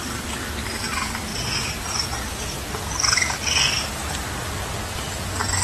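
Sphynx cat purring faintly, a low steady rumble, with a few soft short sniffs as it noses at the door frame.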